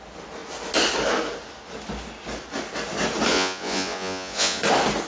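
Folding knife slitting the tape seals along the edge of a large cardboard box: a sharp scratchy cut about half a second in, then several more quick cuts and rips in the last two seconds.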